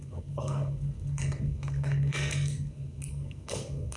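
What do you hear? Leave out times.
Small plastic building bricks clicking and knocking as they are handled, pressed together and pulled apart: a long run of sharp, irregular clicks. A steady low hum runs underneath.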